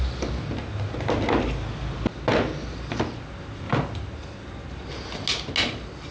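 Claw hammer knocking and levering against a wooden slat, prying it loose from a workbench jig: a series of irregular sharp wooden knocks and clunks, the sharpest two close together near the end.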